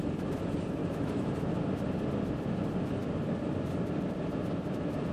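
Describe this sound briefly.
Off-road vehicle driving slowly along a dirt trail: a steady engine and drivetrain rumble with tyre noise.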